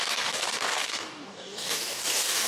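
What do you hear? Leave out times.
Crinkling of packaging being handled, in two bouts of dense crackling with a short pause between.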